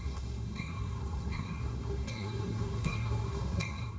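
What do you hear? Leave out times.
Union Pacific diesel freight locomotive sounding its multi-chime air horn over the steady rumble of its engine: a long blast, a short one and a long one.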